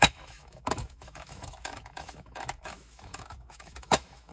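Plastic console trim pieces being handled and pressed back together: a few sharp clicks and knocks, the loudest about a quarter second in, another about a second in and one more near the end, with light handling noise between.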